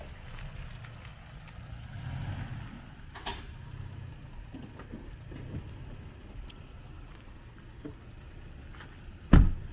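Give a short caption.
Toyota Tacoma pickup's engine running at low speed while it manoeuvres a boat trailer into a driveway, a steady low rumble rising and falling a little.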